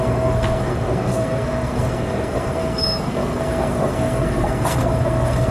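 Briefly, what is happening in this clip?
2013 KONE escalators running.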